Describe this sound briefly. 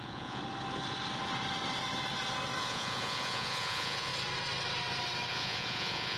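Long freight train passing close by.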